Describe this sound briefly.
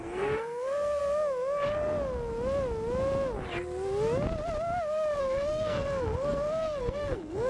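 FPV racing quadcopter's motors and propellers whining, the pitch rising and falling continuously as the throttle is worked, with a few quick drops where the throttle is cut.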